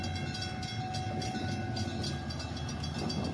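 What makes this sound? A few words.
diesel locomotive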